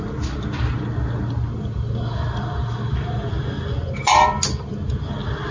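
A steel electrical junction box clanks onto the hard floor about three and a half seconds in, with a second, smaller clank just after as it bounces.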